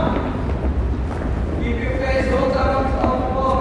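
Light, scattered taps of sneakers and soccer balls on a wooden gym floor as several children dribble, with a faint voice in the background from about halfway.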